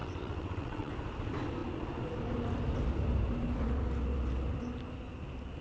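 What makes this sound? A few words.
vehicle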